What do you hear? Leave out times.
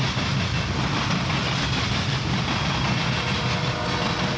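Coal hopper cars of a freight train rolling past, the steel wheels making a steady heavy rumble and clatter on the rails.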